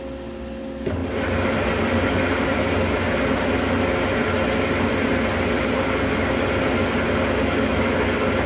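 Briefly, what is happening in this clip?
Metal-turning lathe running steadily, its motor and geared headstock giving a hum with several held tones.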